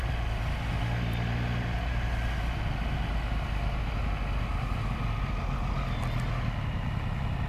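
Triumph Street Triple RS's 765 cc inline-three engine running steadily under way, heard through a microphone inside the rider's helmet, with a constant rush of riding noise.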